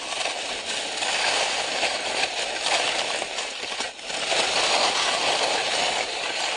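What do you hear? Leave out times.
Skis sliding and scraping over snow, a loud hiss that swells and eases with each turn.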